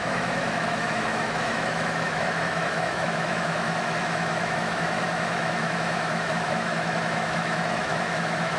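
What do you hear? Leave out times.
2019 Harley-Davidson Street Glide Special's Milwaukee-Eight V-twin, fitted with an aftermarket exhaust, idling steadily.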